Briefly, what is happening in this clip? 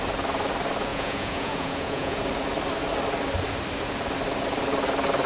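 Plaza fountain's ring of vertical water jets splashing down into its basin.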